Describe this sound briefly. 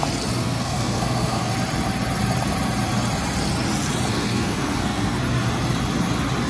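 BLOHM Precimat CNC creep-feed grinder running, with coolant spraying over the grinding wheel and workpiece. The sound is a steady hum and a few steady tones under a constant hiss.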